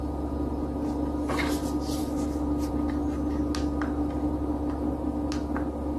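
Soft handling sounds and a few small sharp clicks from a plastic solar power bank being turned over in the hands, over a steady low hum.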